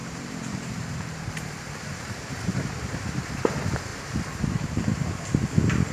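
Burning brush crackling and popping over a steady low rumble, with the cracks coming thicker in the second half.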